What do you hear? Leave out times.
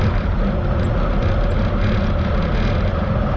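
Steady rumble of motor traffic on a busy road, heard from a moving bicycle, with wind on the microphone.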